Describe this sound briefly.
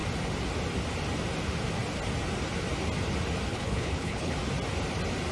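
Reservoir floodwater rushing out through raised dam gates: a steady, dense rush, heaviest in the low end.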